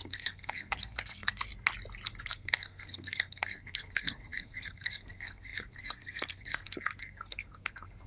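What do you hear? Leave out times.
A cat licking and chewing soft food close to the microphone.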